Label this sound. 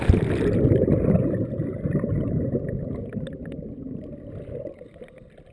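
underwater bubbles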